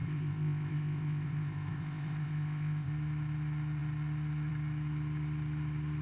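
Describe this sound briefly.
Engine of an open-cockpit ultralight aircraft droning steadily in level cruise, holding one unchanging pitch.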